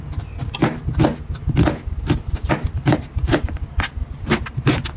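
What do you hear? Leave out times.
Chef's knife chopping an onion on a plastic cutting board.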